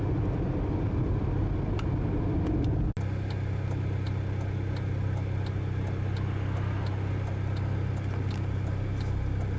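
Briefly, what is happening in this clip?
A car driving: a steady low engine and road drone with scattered small clicks. The sound changes abruptly a few times.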